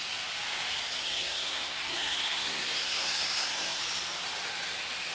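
Several electric RC off-road buggies racing, their motors and gears whining in a high pitch that rises and then falls as they speed up and slow, over a steady hiss.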